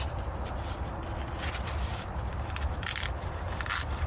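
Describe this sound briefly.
Steel plates of a folding OneTigris camp stove scraping and rubbing against each other as it is folded flat and slid into its canvas pouch.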